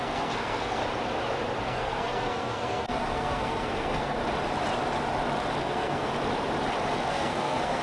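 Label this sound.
outboard motor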